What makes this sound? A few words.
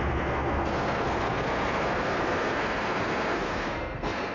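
submachine gun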